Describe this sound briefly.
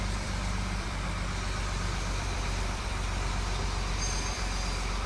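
Beiben 2638 heavy truck's diesel engine idling steadily, a low even hum.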